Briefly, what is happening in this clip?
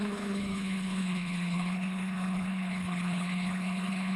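Open-wheel single-seater race car's engine, heard onboard, running hard at high revs down a straight.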